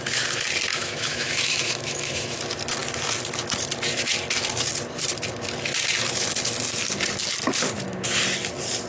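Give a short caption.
Hands kneading a soft dough on a wooden board: irregular sticky squishing, pulling and tearing of the dough, with a few sharp knocks against the board.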